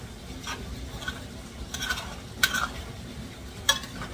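A metal spoon stirring and scraping diced potatoes and onions in a stainless steel frying pan, with several sharp clinks of spoon on pan.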